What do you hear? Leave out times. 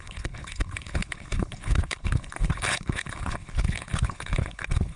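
Fast, steady rhythm of low thuds from a running American Staffordshire Terrier's galloping strides, jolting the camera harnessed to its back, over a steady rushing noise of air past the microphone.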